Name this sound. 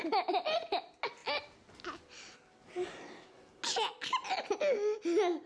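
child laughter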